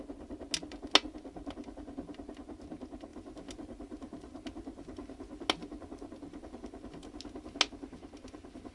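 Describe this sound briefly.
Wood fire burning in a bathhouse stove with the lower door open: a steady, fluttering rumble of the flames drawing, with a handful of sharp crackles from the burning wood.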